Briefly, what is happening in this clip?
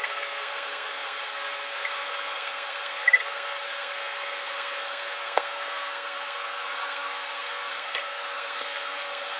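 1000-grit wet sandpaper on a small hand sanding block rubbing down a run in a car fender's clear coat.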